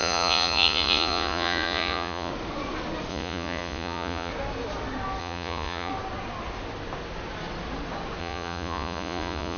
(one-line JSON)
{"title": "tokyo, akihabara station", "date": "2010-07-27 14:48:00", "description": "at akihabara station, general atmosphere, anouncemts and a train driving in\ninternational city scapes - social ambiences and topographic field recordings", "latitude": "35.70", "longitude": "139.77", "altitude": "13", "timezone": "Asia/Tokyo"}